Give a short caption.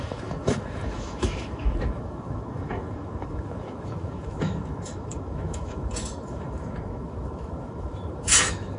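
Scattered clicks, taps and knocks of a copper-pipe loop and fiberglass pole being handled and tied together with wire, with a few louder knocks spread through.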